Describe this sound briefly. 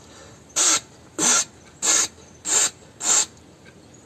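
A person doing a breathing exercise.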